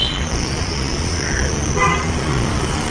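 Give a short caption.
Road traffic rumbling steadily, with two short vehicle horn toots.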